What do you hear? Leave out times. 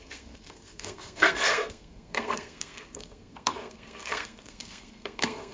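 Chef's knife cutting raw pork neck on a wooden chopping board: irregular knocks, scrapes and rubs of the blade and meat on the board.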